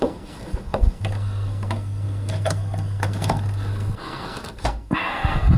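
Handling noise from a flat-screen computer monitor being lifted and carried: a string of knocks and plastic clicks, with a low steady hum for about three seconds in the middle and a louder rustling scrape near the end.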